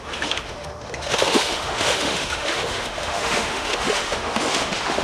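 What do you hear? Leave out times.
Hooked smallmouth bass splashing at the surface of shallow creek water as it is fought on the line, with ongoing sloshing and splashes.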